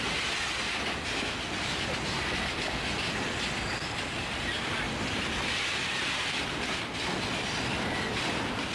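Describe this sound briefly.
Freight train of boxcars rolling past at close range: a steady rumble and rattle of steel wheels on rail, with repeated clickety-clack of wheels crossing rail joints.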